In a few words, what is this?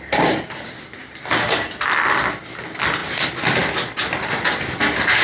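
packaging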